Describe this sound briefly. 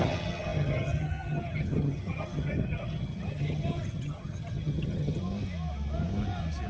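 Rally car engine revving hard, its pitch rising and falling over and over.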